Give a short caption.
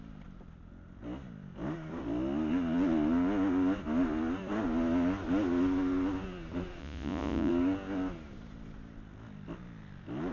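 Motocross bike engine heard from the rider's helmet camera, revving hard in repeated spells of throttle, its pitch climbing in short steps and falling back between them as the rider opens and closes the throttle around the track.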